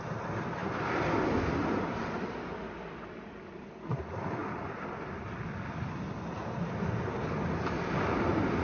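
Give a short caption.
Sea waves breaking and washing up a pebble beach.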